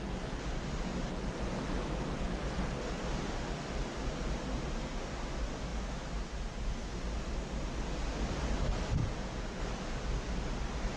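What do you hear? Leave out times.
Steady rush of wind and sea water from the deck of a cruise ship under way, with low wind buffeting on the microphone and a couple of short thumps.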